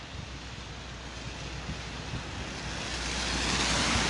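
Tyres hissing on wet asphalt as a car approaches, the spray noise growing steadily louder.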